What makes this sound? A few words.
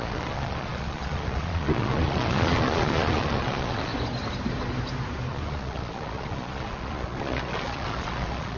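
wind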